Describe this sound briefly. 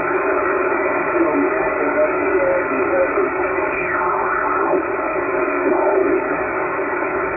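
Kenwood HF transceiver's speaker putting out a steady wash of 75-metre band static and noise, with warbling, sliding snatches of signal as the tuning knob is turned. The noise blanker does not cut the noise, a sign of heavy interference on the attic-mounted end-fed wire antenna.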